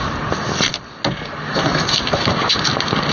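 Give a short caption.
Fingers handling the window motor's wiring and plastic plug connector: scattered small clicks and rustles.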